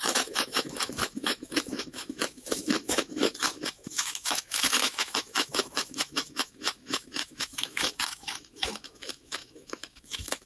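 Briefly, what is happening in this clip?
Lump charcoal being bitten and chewed: a dense, continuous run of crisp crunches and crackles as the brittle pieces break between the teeth.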